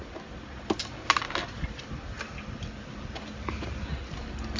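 Small plastic building bricks and a plastic part of the set clicking and tapping as they are picked up and handled: a handful of sharp, scattered clicks at irregular moments.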